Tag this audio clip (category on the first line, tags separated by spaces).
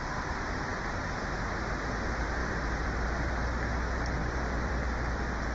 Soundscapes > Nature
phenological-recording raspberry-pi artistic-intervention soundscape field-recording weather-data Dendrophone sound-installation data-to-sound